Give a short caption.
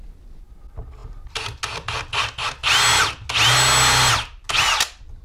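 A Ridgid cordless drill with a combination pilot-and-countersink bit drills into a wooden cleat board. There are a few light handling knocks first.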